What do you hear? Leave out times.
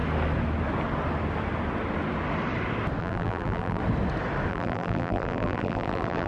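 Wind buffeting the camera microphone: a steady rushing noise throughout.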